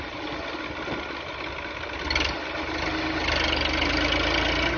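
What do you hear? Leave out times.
Massey Ferguson 5245 DI tractor's three-cylinder diesel engine running steadily as the tractor sits stuck in mud.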